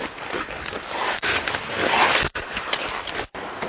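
Ice hockey skate blades scraping and carving on the ice, heard close on a player's body-worn mic, broken twice by sudden cuts.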